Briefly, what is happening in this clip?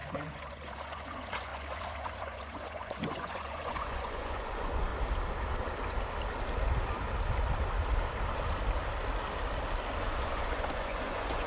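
Steady rush of moving water.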